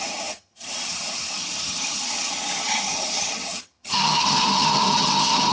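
Aerosol cleaner sprayed into the steel housing of a Honda Gold Wing 1000 starter motor to clean it out: a short hiss, then a steady hiss about three seconds long. From about three and a half seconds in, a louder blast from a compressed-air blow gun, with a steady whistle in it.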